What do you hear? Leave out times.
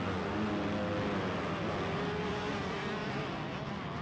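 A pack of motocross bikes racing through the first turns, many engines revving over one another at full throttle.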